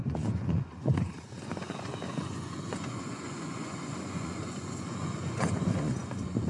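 Wind buffeting the microphone in gusts for the first couple of seconds, then the steady roaring hiss of a canister-top gas stove burning under a cooking pot.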